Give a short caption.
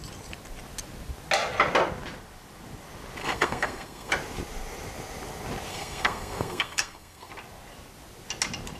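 Irregular clicks, knocks and scrapes of a hand tool and a plastic fuel tank being worked back into place on a Toro S200 snowblower.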